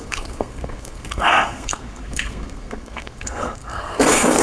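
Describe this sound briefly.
Close-up eating sounds: wet chewing and biting of braised pork belly, and loud slurping of noodles.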